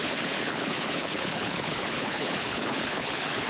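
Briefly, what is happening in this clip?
Heavy rain pouring down, a dense, steady hiss.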